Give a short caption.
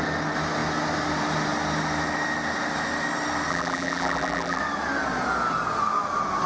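Class 158 diesel multiple unit pulling away under power.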